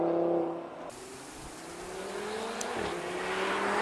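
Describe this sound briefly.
Audi TT RS's turbocharged five-cylinder engine with sports exhaust accelerating hard through the gears in several separate stretches, its pitch climbing and dropping back at each upshift.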